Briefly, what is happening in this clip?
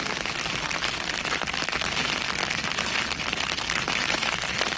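Steady rain falling, a dense, even patter of close raindrops that holds at one level throughout.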